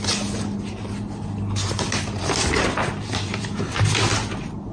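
Paper rustling and crinkling in short irregular bursts as a paper envelope is handled and folded bill sheets are pulled out and opened, with a faint steady low hum underneath.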